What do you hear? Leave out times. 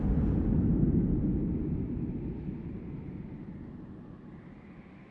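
A deep, steady low rumble.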